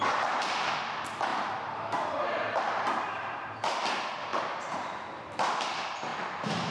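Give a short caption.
Paddleball doubles rally: a hard rubber ball smacking off solid paddles.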